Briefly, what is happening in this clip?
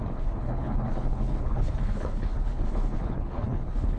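Inside a vehicle's cabin while driving along a highway: a steady engine and exhaust drone over road and wind noise.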